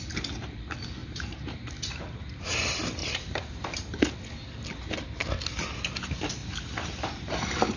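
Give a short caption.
Metal spoon scraping and clinking against a ceramic plate as rice and fried pork are scooped up, in irregular light clinks and scrapes.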